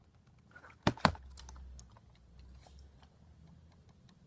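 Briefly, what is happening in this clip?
A hard plastic, liquid-filled fidget toy handled in the fingers.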